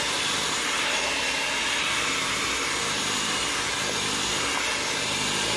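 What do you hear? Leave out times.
Electric mixer running steadily, a continuous motor whir while beating cake batter.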